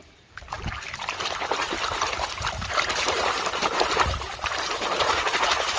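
Water splashing and sloshing in a basin as a toy bus is scrubbed by hand under the muddy water. There is a short splash at the start, then steady churning from about half a second in that dies away near the end.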